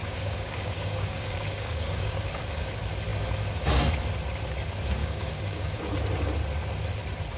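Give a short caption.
Pot of hamour fish stew sizzling and simmering on the stove, a steady low hiss, with a few clicks and knocks of kitchen utensils.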